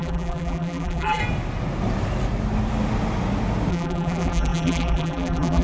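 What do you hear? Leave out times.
Heavy diesel engines of a container truck and a mobile crane running steadily.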